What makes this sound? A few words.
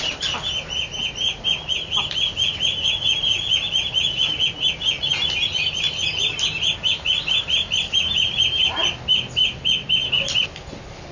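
insect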